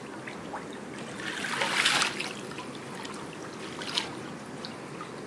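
Pool water swishing and lapping as a floating body is drawn through it, with one louder swish about one and a half seconds in and a shorter, sharper one a couple of seconds later.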